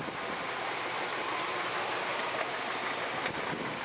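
5.7-litre gasoline V8 of a 1998 Chevy P30 step van running steadily at idle, heard at the open engine compartment.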